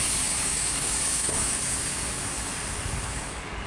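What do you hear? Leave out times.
Passenger coaches of an arriving train rolling slowly past.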